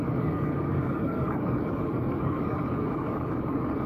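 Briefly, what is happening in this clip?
Motorcycle engine running with steady road and wind noise while riding down a steep, rough road.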